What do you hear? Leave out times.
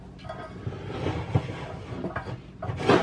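Irregular clicks, knocks and light clattering of metal and plastic parts as an air compressor pressure switch is handled and fitted back onto its brass fitting.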